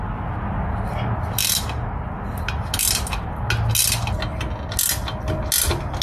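Hand socket ratchet clicking in short runs, about seven over several seconds, as a 13 mm nut is backed off.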